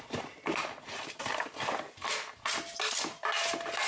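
Kitchen knife chopping food on a cutting board: a run of sharp, uneven strokes, about two to three a second.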